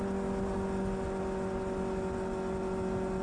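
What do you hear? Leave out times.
Honda CB400 Super Four's inline-four engine and exhaust running steadily under way at cruising speed.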